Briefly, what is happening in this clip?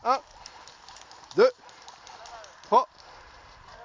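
Airsoft guns firing in several short bursts of rapid clicks, with single shots between them.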